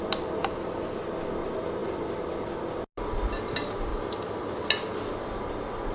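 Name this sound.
dishes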